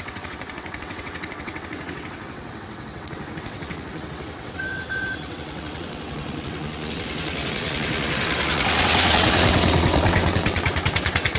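A vehicle engine throbbing with a rapid, even pulse, growing louder to a peak about nine and a half seconds in and easing off a little near the end, as it passes close by. About four and a half seconds in there are two short, high beeps.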